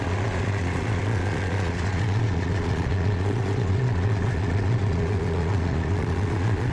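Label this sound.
car engine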